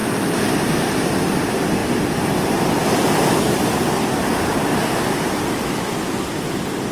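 Ocean surf breaking and washing up a sandy beach: a steady rush of waves.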